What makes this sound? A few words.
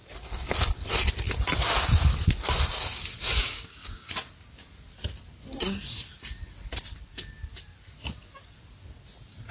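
broom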